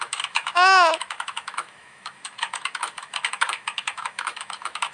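Rapid, irregular clicking of typing on a keyboard, several keystrokes a second, with a short hummed "hmm" that rises and falls about a second in.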